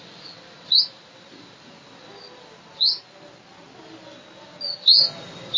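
A small bird chirping: a few short, high, upward-flicking chirps a second or two apart, the loudest about four and a half seconds in, over faint background.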